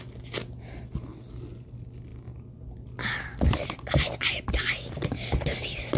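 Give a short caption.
Bead-filled slime being squished and worked by hand, giving faint, irregular crackling and popping clicks.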